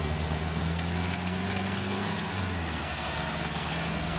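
Kubota DC70 rice combine harvester running while harvesting, its diesel engine and machinery making a steady, loud drone.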